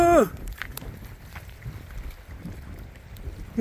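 Wind buffeting the microphone as a low, uneven rumble, with a person's voice calling out briefly at the start and again near the end.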